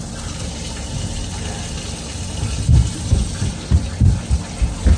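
A kitchen tap running steadily, drawing warm water. Several dull low knocks come in the second half.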